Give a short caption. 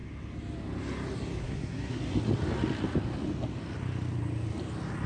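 A motor vehicle's engine running as it passes.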